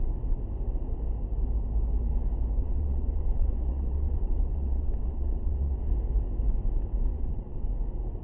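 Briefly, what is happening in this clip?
Car driving in traffic, heard from inside the cabin: a steady low engine and road rumble.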